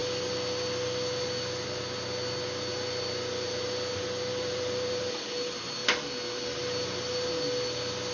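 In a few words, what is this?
vacuum cleaner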